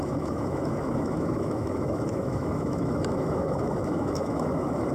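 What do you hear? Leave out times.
Steady underwater rushing and bubbling from air venting out of the open-bottomed diving helmets.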